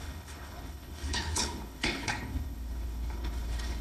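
A few faint clicks and taps as small metal parts and a screwdriver are handled on a reed-gouging machine, about four in quick succession in the middle, over a low steady hum.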